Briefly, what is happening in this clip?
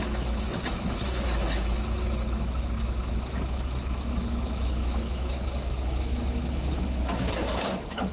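Doosan crawler excavator's diesel engine running steadily under load as it digs and swings.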